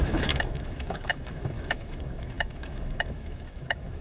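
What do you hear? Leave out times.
Storm wind buffeting the vehicle, with rain and bits of debris rattling against the windshield.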